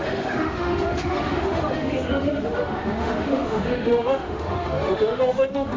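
Many people chattering at once, overlapping voices with no single speaker standing out: the steady babble of a crowd gathered in a large hall.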